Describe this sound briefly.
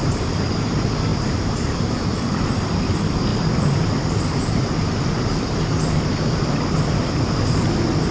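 A steady chorus of insects trilling at a high pitch, over an even wash of background noise.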